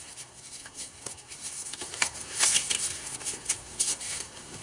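Taped, soldered wire splice being pushed by hand into a small drilled hole in a window frame: irregular scratching and rubbing with small clicks, busiest in the middle. The wire is hard to push in.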